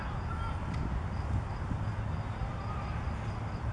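An insect chirping steadily in short high pulses, about four a second, over a low outdoor rumble, with faint distant voices.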